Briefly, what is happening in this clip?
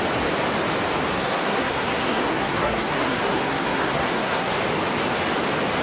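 Steady rushing wind noise of a microlight in flight.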